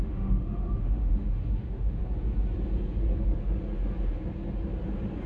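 Train rolling past: a steady low rumble of coaches on the rails.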